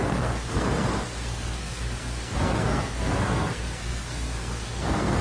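Background hiss and low hum of an old analog soundtrack, the hiss swelling and fading irregularly about once a second.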